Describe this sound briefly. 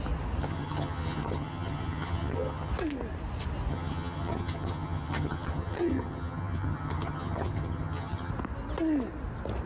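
Tennis forehand rally.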